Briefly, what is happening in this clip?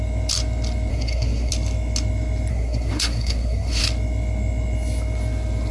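Handling noise from a plastic Lego Technic airplane model: a few scattered light clicks and scrapes as the pieces are moved about.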